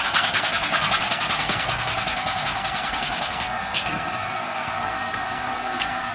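Hacksaw cutting through a metal piano hinge: quick, even strokes, about six a second, which stop about three and a half seconds in. A steady background hum and a couple of light clicks remain after.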